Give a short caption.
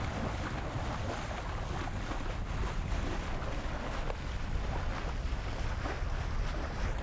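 Bow wave rushing and hissing along the hull of a sailing yacht under way, with wind buffeting the microphone as a low rumble.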